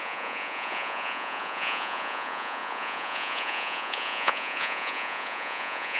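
Steady outdoor background hiss, with a few brief sharp clicks between about four and four and a half seconds in.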